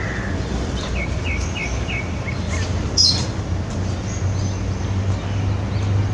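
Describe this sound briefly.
Small birds chirping in short high calls over steady outdoor background noise.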